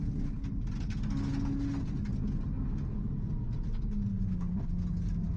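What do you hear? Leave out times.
Subaru rally car at speed on a gravel stage, heard from inside the stripped cabin: the engine runs hard.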